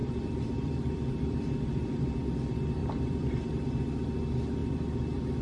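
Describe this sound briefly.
Steady low machine hum with a few fixed tones in it, unchanging throughout.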